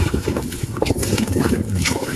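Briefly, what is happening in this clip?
Sea water lapping and splashing against the hull of a small wooden outrigger fishing boat, with a low rumble of wind and scattered small splashes and knocks.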